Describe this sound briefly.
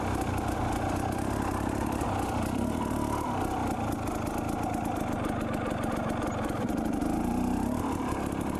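Dirt bike engine running while the bike is ridden at low speed. The revs stay fairly steady, with small rises and falls as the throttle is worked.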